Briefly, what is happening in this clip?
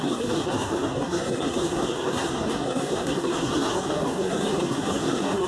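Long freight train of open-top wagons rolling past on the track.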